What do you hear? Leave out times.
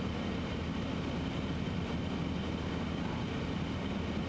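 Cummins ISC inline-six diesel of a 2002 Blue Bird CS transit bus idling steadily, heard from inside the cabin.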